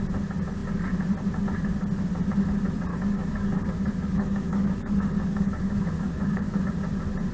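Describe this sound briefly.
Class 742 diesel locomotive's six-cylinder engine idling steadily with a deep, even hum.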